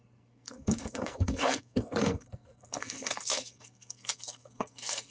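Trading-card packaging being torn open and handled by hand: a string of short crinkling, tearing and scraping bursts for about four seconds, over a faint steady hum.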